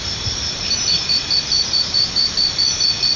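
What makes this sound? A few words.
insects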